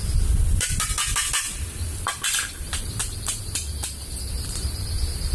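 Steady high-pitched insect buzzing, joined about three and a half seconds in by a second, lower insect drone, with a string of sharp taps in the first half.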